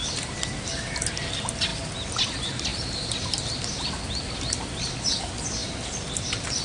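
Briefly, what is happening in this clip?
Light rain falling into a shallow flooded pool, with many small drop ticks on the water, while birds chirp steadily in the background.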